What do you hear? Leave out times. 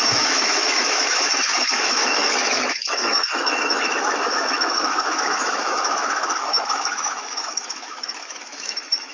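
Recording of the Tomorrowland Speedway ride cars' small gasoline engines running together, a steady rattling engine noise that sounds like construction.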